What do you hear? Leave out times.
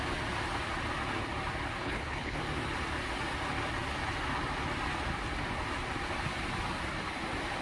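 Steady road and wind noise from riding on a moving two-wheeler, with the motor's low hum underneath.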